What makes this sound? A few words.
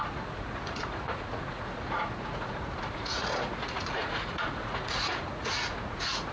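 ratchet wrench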